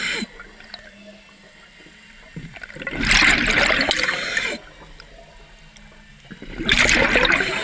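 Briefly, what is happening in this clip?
Scuba diver breathing through a regulator underwater.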